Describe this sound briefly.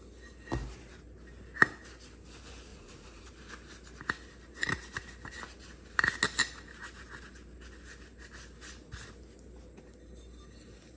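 Scattered clicks, knocks and clinks of small hard objects being handled and set down on a stone countertop.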